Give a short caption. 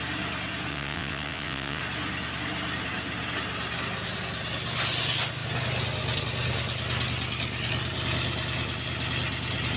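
Leyland P76 4.4-litre V8 idling steadily on a test stand, fed by twin Zenith-Stromberg CD carburettors and exhausting through Harley mufflers. It is freshly rebuilt and only roughly tuned, running slightly lean, which the owner puts down to the wrong carburettor needles.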